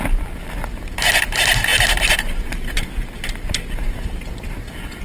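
Airsoft gun firing a full-auto burst of rapid shots, about ten a second, starting about a second in and lasting a little over a second. A single sharp click follows later.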